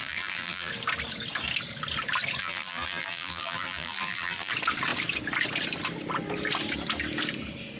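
Water splashing and sloshing in quick, irregular bursts, easing off near the end.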